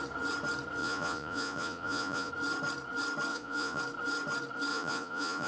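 Rapidor power hacksaw sawing through a steel flat bar, the blade rasping back and forth in a steady, even rhythm of strokes. A steady high tone runs underneath.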